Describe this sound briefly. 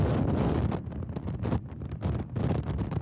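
Wind buffeting the microphone on a moving motorcycle, a loud, gusty rush with the bike's road noise underneath.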